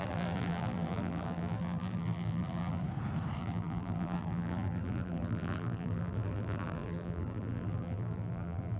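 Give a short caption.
Lockheed Martin F-35A Lightning II's Pratt & Whitney F135 jet engine in afterburner, a loud roar as the fighter climbs away.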